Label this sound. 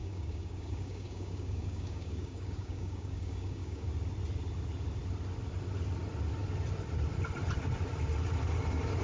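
diesel locomotive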